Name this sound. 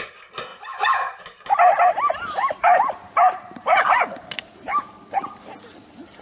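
dog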